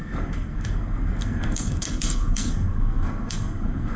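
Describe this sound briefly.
Tyre-plug insertion tool being worked in a punctured motorcycle tyre.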